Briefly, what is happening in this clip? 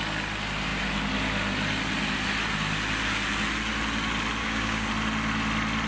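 Small compact farm tractor's engine running steadily while it is driven, its loudness barely changing.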